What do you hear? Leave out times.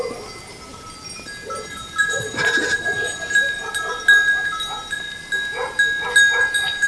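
Sheep and goats bleating, several wavering calls.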